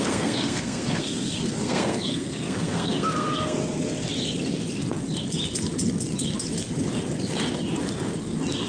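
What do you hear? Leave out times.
Small birds chirping in short, repeated calls.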